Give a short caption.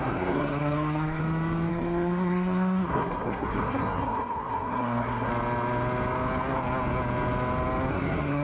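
Racing kart engine at speed, heard close from on board the kart.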